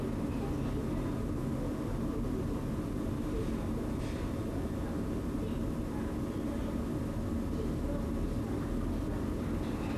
Scarborough, UK - taking the delivery in ...
Taking the delivery in ... recorded with open lavalier mics on mini tripod ...
November 2013